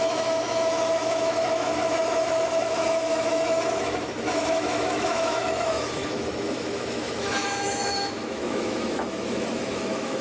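Bandsaw blade cutting lengthwise through a small log held in a sliding milling sled: steady sawing noise with a steady whine over it. The whine fades out about six seconds in while the sawing goes on.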